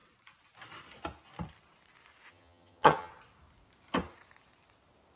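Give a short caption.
Hard gingerbread panels being handled and set down on a tabletop.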